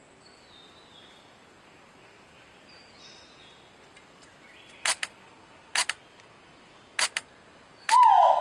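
Three sharp double clicks of a camera shutter, then a male great argus pheasant gives a loud call of two notes, each falling in pitch, about eight seconds in.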